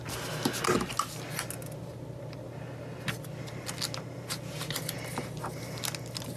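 Light clicks, taps and rustles of hands handling stickers and wax paper on a planner page, with a sharper tap about half a second in.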